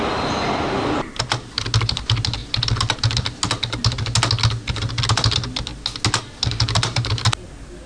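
Fingers typing fast on a computer keyboard: a quick, irregular run of key clicks that stops suddenly near the end. It comes after about a second of steady background noise.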